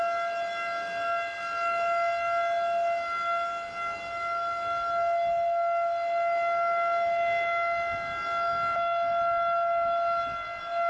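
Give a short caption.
Civil defence siren sounding one steady, unwavering tone for the nationwide moment of silence marking the anniversary of Atatürk's death.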